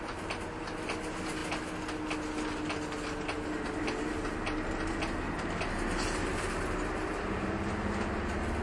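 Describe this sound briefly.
City bus heard from inside the cabin while driving: the engine's drone slowly falls and rises in pitch as it speeds up and slows, over steady road noise, with a few clicks and rattles.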